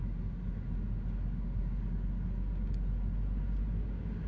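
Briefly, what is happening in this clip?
Car interior noise while driving.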